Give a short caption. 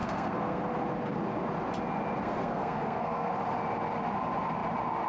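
N700A Shinkansen train running at speed, heard inside its vestibule deck: a steady rumble with faint whining tones that slowly fall in pitch, and scattered light clicks.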